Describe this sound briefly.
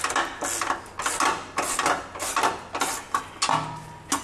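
Socket ratchet on a long extension clicking in repeated runs as it backs out the 14 mm bolts of the rear shock's upper mounting flange on a Land Cruiser.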